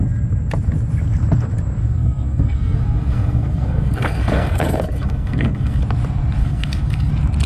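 Handling noise in a small inflatable boat: scattered knocks and rustles, busiest about halfway through, as a freshly landed snakehead on a soft-plastic lure and the rod are handled. Under it runs a steady low rumble.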